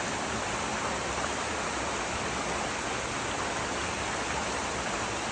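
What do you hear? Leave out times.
Rocky stream running over stones below a waterfall: a steady, unbroken rush of water.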